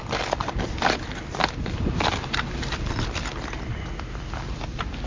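Irregular crunching, scraping and knocking on snow and ice as a LiveScope transducer pole frozen into an ice-fishing hole is worked to break it loose.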